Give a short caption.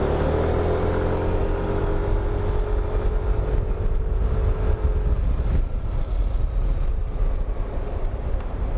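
Motor scooter engine running while riding at town speed, with steady wind and road rumble on the mount-camera microphone. Several drawn-out engine notes sag slowly in pitch as the throttle eases, and there are a couple of brief knocks.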